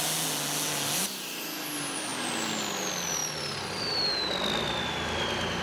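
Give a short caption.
International Harvester Super Pro Farm pulling tractor's turbocharged diesel engine running flat out under load as it drags the sled.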